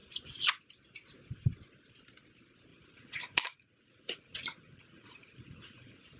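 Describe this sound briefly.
Hands handling a DJI Mavic Air 2 drone's plastic body, arms and gimbal guard: scattered taps, clicks and rustles, with a few sharper clicks.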